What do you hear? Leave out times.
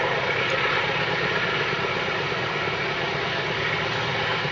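GE diesel-electric locomotives, a class 33 (U20C) leading two class 35s (U15C), working a freight train, their engines growing steadily louder as they approach.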